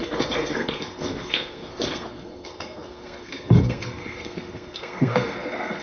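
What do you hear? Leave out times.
Two people gulping sports drink down from plastic bottles: faint swallowing and liquid ticks and sloshing.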